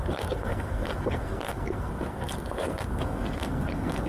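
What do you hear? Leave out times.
Close-miked chewing of crispy lechon belly roll: the roast pork skin crackles and crunches with each bite.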